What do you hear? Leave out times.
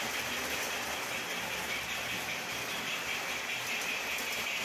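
O-scale model trains running on three-rail track: a steady clatter and whir of wheels and motors on the rails.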